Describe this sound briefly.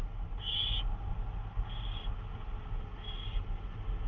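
Barn owl calling.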